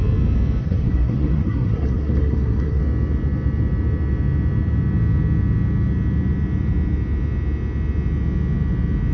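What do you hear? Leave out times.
An Airbus A320-214's CFM56 engines at takeoff thrust, heard inside the cabin from a window seat over the wing: a loud, steady engine noise with a deep rumble and several steady whining tones over it. The aircraft rolls down the runway and lifts off late on.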